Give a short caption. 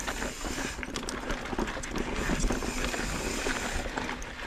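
Mountain bike riding over a rough dirt and rock trail: tyres rolling on loose ground, with scattered clicks and rattles from the bike, under a low rumble of wind on the camera microphone.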